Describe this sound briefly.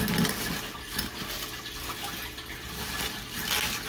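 Wet mustard greens being pressed and packed by hand into a large glass jar: irregular rustling and crunching of leaves and stems, with a few soft thumps.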